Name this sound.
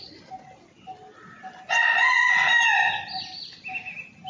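rooster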